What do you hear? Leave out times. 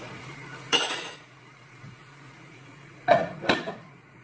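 Cookware clatter.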